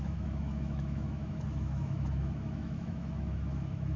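A steady, low engine-like hum that dips briefly about two seconds in, with a few faint high ticks over it.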